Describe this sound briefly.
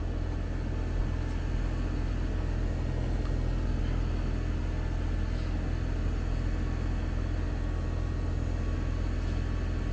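Trane XV variable-speed central air conditioner's outdoor condensing unit running: a steady low hum from the compressor and condenser fan.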